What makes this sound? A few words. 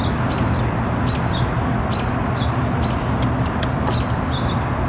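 songbird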